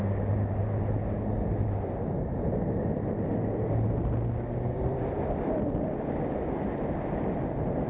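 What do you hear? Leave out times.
Suzuki GSX-R sport bike's engine running under way, its pitch rising and falling as the throttle is worked, with wind rushing over the camera microphone.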